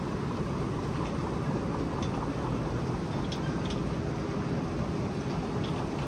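Steady low rumble of airport terminal background noise, with a few faint light clicks scattered through it.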